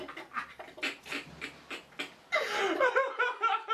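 Two young boys laughing hard, at first in short breathy, wheezing gasps a few times a second, then breaking into loud high-pitched laughter about two and a half seconds in.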